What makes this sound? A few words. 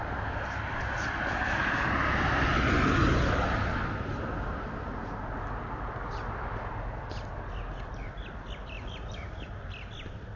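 car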